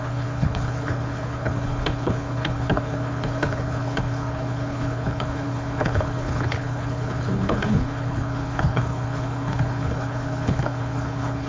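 Scattered clicks of a computer keyboard and mouse, irregular, about one or two a second, with a louder cluster about two-thirds of the way in, over a steady low electrical hum.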